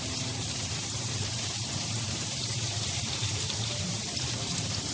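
Herrings and sliced onions frying in oil in two pans: a steady sizzle.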